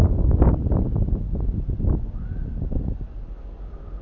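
Wind buffeting a bicycle rider's camera microphone while riding, a gusty low rumble that is strongest in the first two seconds and eases off towards the end.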